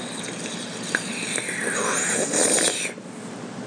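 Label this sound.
breathing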